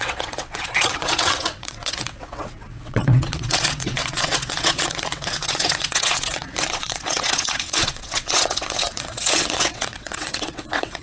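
Plastic and foil trading-card pack wrapping crinkling and tearing as it is opened by hand, with a knock about three seconds in and a sharp click near eight seconds.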